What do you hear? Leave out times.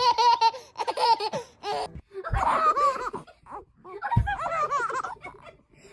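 Baby laughing: a run of high-pitched giggles and belly laughs in short bursts.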